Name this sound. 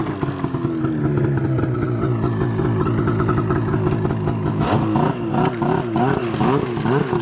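snowmobile engine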